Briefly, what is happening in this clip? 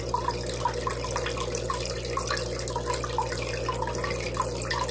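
Water trickling and bubbling at the pond's filter, a steady splashing with many small drips.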